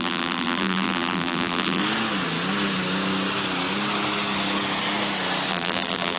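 Diesel pulling tractor's engine running flat out under load, with black smoke pouring from the stack. The engine note wavers and dips in pitch several times a second or two in, then holds steady.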